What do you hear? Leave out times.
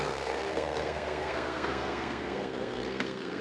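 Engines of three speedway racing quads running hard around a dirt oval, a continuous loud drone whose pitch rises and falls again and again as the riders accelerate and back off.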